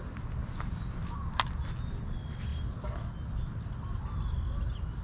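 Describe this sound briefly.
Low wind rumble on the microphone with scattered faint bird chirps.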